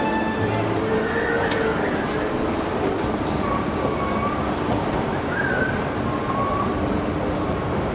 Levent metro station, a week of transit, monday morning - Levent metro station, a week of transit, tuesday afternoon
Fading in, fading out... the passage.